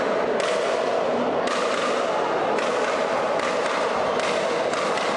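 Steady loud din of a busy badminton hall, with racket strikes and play from matches on other courts blending into a dense noise.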